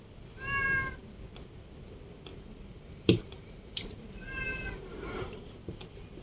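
A cat meowing twice, faintly: one short meow about half a second in and a slightly longer one about four and a half seconds in, with two sharp clicks between them.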